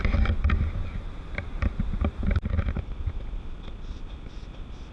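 Handheld camera noise: wind rumbling on the microphone, with irregular knocks and rustles from the camera being handled and carried. The knocks are thickest in the first second.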